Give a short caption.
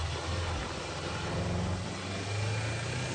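Subaru WRX STI's turbocharged boxer engine running under way, its note rising several times as it revs up, under steady wind and road noise on a microphone mounted low at the front bumper.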